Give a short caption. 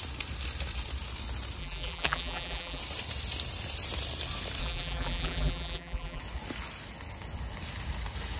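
Pork sizzling on a charcoal grill, a steady hiss with a few small pops.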